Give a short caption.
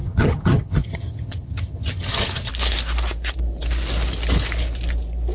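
Chef's knife chopping on a plastic cutting board.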